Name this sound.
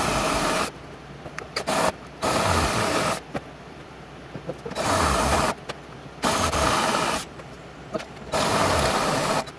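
cordless drill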